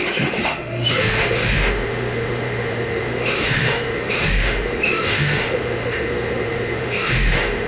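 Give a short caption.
Industrial single-needle sewing machine hemming fabric.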